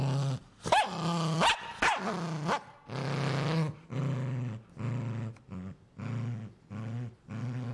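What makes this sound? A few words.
dog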